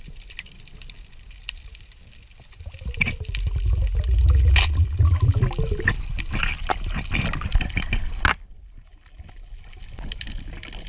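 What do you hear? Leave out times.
Underwater bubbling and gurgling, as from a diver's exhaled air, in two long low rumbling stretches with a louder burst between them, and scattered sharp clicks.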